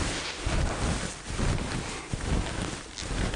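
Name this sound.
footsteps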